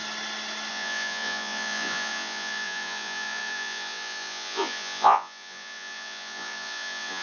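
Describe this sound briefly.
Handheld hair dryer blowing steadily with a fixed high whine.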